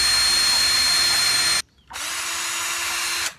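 Ryobi cordless drill with a masonry bit boring into brick. The motor runs at full speed with a steady high whine for about two seconds, stops abruptly, then runs again for over a second before stopping.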